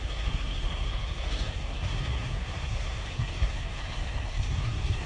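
Engine of a wooden river boat running steadily under way, a low even rumble, with one short sharp knock about three and a half seconds in.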